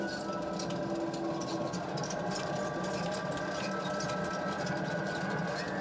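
Electric potter's wheel running steadily, its motor giving a constant hum with a steady whine above it, with scattered light clicks as clay is worked on the spinning wheelhead.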